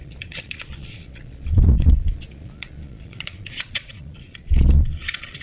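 A small cardboard box being opened by hand: a steady crackling and clicking of cardboard and plastic packaging, with two dull, heavy thumps about two and five seconds in.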